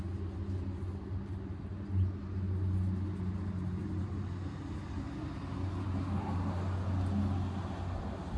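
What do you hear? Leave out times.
Low rumble of road traffic.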